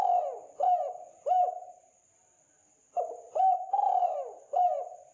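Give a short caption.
Spotted dove (tekukur) cooing.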